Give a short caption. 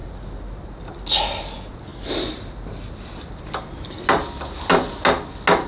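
Metal parts of a motorcycle's top yoke (triple clamp) and steering head being handled and fitted: two short swishes.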